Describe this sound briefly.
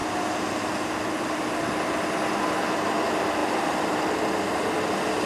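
Ford F-550 bucket truck running steadily with its PTO engaged, the engine driving the hydraulic pump while the aerial boom swings and lowers.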